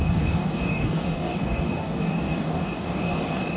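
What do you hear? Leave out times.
Steady whine over a low hum from a parked Airbus A320 airliner at the gate.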